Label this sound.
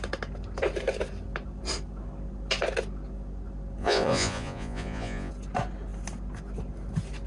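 pouring water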